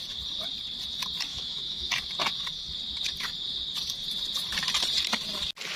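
A steady, high-pitched insect drone from the forest, with scattered small clicks and scrapes as a knife cleans soil off a mushroom stem among dry leaves. The drone cuts off suddenly near the end.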